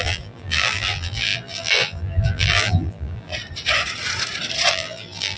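Short rasping, rustling strokes of a paper fighter kite and its line as the kite is launched and tugged up into the air, with one sharp click about two seconds in.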